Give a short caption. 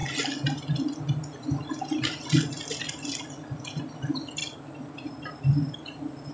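Wild giant honeybee (Apis dorsata) honeycomb being cut and pulled into a plastic bag.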